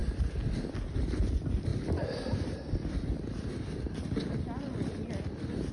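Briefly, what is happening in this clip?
Footsteps crunching through snow, with wind noise on the microphone.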